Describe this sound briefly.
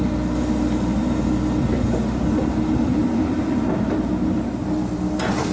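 Komatsu PC200 hydraulic excavator's diesel engine running steadily under working load as it digs and dumps soil, with a few sharp metallic knocks from the bucket and boom and two spells of hissing rush.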